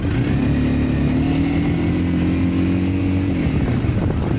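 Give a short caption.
Honda CRF 250L single-cylinder engine running under way, heard from the bike.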